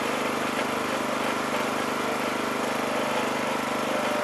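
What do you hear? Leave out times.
The Duerr wood splitter's small 5 hp engine catches almost at once and runs steadily, driving its new two-stage hydraulic pump.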